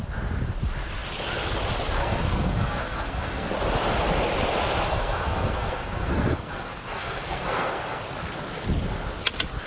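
Wind buffeting the microphone in uneven gusts over small waves washing against a boulder rock wall.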